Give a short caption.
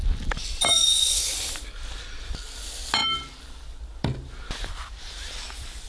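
Glass clinking as dry rice is poured from a glass jar into a glass bowl: a few sharp clinks that ring on briefly.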